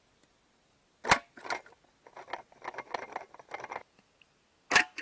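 Sharp snaps and a clattering rattle from a homemade bird trap of aluminium drink cans on a wooden stick axle with popsicle sticks and rubber bands, being worked by hand. There are two loud snaps about a second in, a couple of seconds of rapid knocking, and another loud snap near the end.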